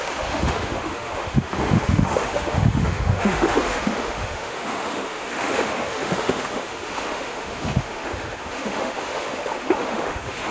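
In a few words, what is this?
wind and waves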